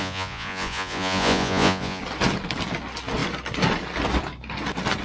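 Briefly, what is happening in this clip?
Black plastic sack of horse manure and wood shavings being upended and shaken out: a dense crackle of plastic rustling and muck spilling onto the heap.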